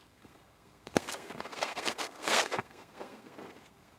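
Close handling noise: a sharp click about a second in, then about two seconds of rustling and scraping as a mask, headphones and clothing are pulled off near the microphone and the camera is moved.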